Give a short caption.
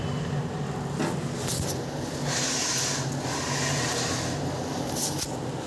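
Scattered clicks and knocks from a VGA monitor cable being handled at the back of a desktop computer, over a steady low hum.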